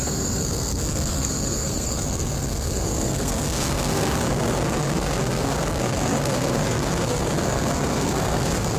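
Loud, steady cabin noise of a Bombardier CRJ700 rolling out after landing: the rear-mounted General Electric CF34 jet engines and the rumble of the landing roll. A high whine fades out about three and a half seconds in, and a low steady hum comes in near the end.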